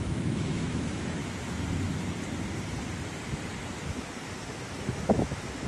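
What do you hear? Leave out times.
Heavy storm rain pouring down, a steady rushing hiss.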